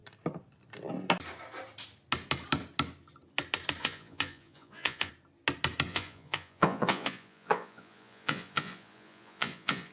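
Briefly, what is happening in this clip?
Wooden mallet striking a steel chisel in quick runs of sharp knocks with short pauses between, chopping out the thin slats of waste between saw kerfs in a timber post. Each blow has a brief ringing.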